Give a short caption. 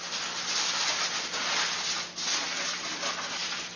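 Aluminium foil crinkling and rustling as it is pressed and folded around a baking pan.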